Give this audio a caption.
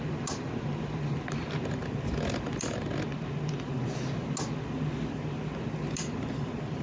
Sound effects > Objects / House appliances
simple lightswitch. my own sound. shot on an iphone